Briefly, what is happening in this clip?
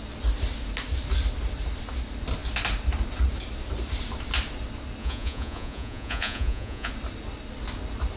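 Irregular small clicks and taps of fingers working a metal hose clamp onto a plastic dishwasher drain connector.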